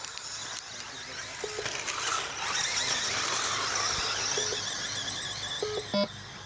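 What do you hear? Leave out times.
Radio-controlled race cars running on a dirt track, motors giving a high wavering whine, with a few sharp knocks.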